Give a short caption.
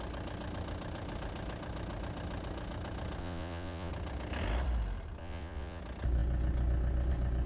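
Force Traveller van's diesel engine running steadily at idle, just after a cold start.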